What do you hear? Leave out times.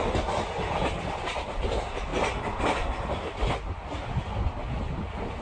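Passenger train coach running at speed, heard through an open window: a steady rumble of wheels on the track with irregular clattering clicks as the wheels pass over rail joints.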